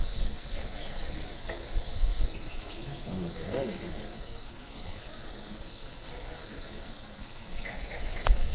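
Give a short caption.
Steady, unbroken high-pitched trilling of night insects, a cricket chorus.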